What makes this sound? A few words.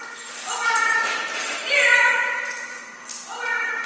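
voice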